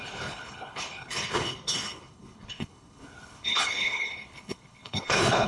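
Dishes and cutlery clinking on a table. Several light clinks leave short ringing tails, and there is a louder clatter near the end.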